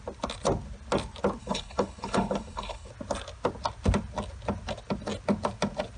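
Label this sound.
screwdriver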